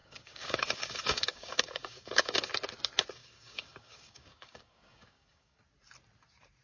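Rustling and crackling of a fluffy fleece blanket close to the microphone, mixed with handling clicks, for about three seconds. It then dies down to a few scattered faint clicks.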